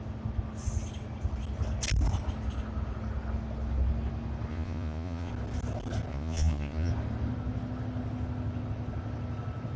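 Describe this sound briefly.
Cabin sound of an Ikarus 435 articulated bus: the diesel engine runs with a steady low drone and a constant hum. Short knocks and rattles are scattered through it.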